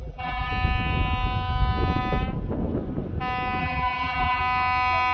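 Norwegian Getaway cruise ship's horn sounding two long, steady blasts of about two seconds each, about a second apart, over a low rumble.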